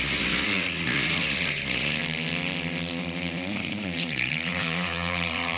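Dirt bike engine revving, its pitch dipping and rising again several times.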